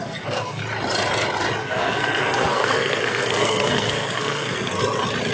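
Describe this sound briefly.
Sonalika DI 35 RX tractor's diesel engine working under load as it pulls a trolley heaped with soil, its pitch rising and falling several times with the throttle and holding steady in between.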